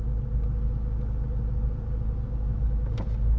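A steady low mechanical hum with a faint steady tone above it, and a brief click about three seconds in.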